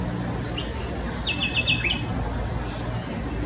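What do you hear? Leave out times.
Nightingale singing.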